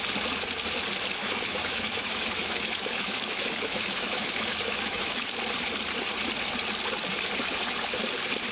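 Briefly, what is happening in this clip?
Small creek waterfall: water pouring over a rock ledge and churning into the pool below, a steady rush with no break.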